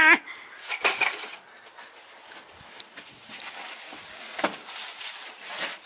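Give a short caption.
Rustling and scraping as frame pieces are lifted out of a cardboard box and handled, in irregular bursts.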